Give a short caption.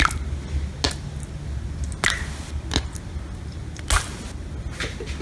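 Watery, jiggly putty pressed and poked with the fingers, giving scattered small wet clicks and pops.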